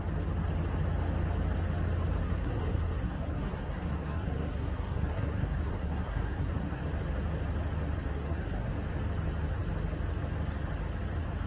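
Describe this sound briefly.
A fishing boat's engine running steadily with a low drone.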